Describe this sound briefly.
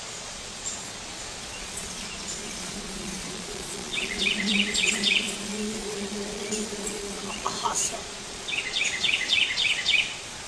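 A bird calling.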